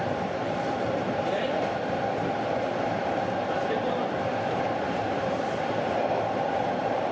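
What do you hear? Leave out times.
A Bombardier T1 subway car running at speed, heard from inside the cabin: steady wheel-on-rail running noise with a constant hum, unchanging in level.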